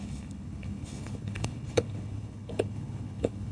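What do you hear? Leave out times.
Close-miked chewing of a hot dog sandwich, soft bread and sausage, with irregular sharp mouth clicks scattered throughout.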